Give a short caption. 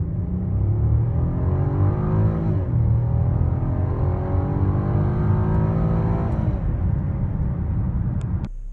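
2017 Chevy Impala's 3.6-litre V6 at full throttle from a standstill to about 60 mph, heard from inside the cabin, with the front tires squealing briefly at the launch.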